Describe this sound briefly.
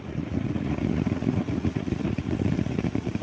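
Red, White, and Blue Jubilee ground fountain firework spraying sparks.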